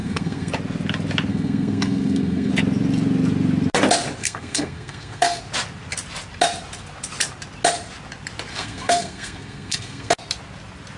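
A steady low motor hum, which cuts off suddenly about four seconds in. Then a run of sharp metallic strikes, each with a short ring, about one every 1.2 seconds.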